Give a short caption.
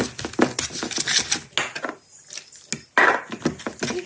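Wire whisk beating a wet flour-and-egg batter in a metal bowl: rapid runs of clinking, scraping strokes of the wires against the bowl.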